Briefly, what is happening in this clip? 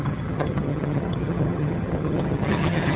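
Bicycle riding with wind buffeting the action camera's microphone over tyre rolling noise.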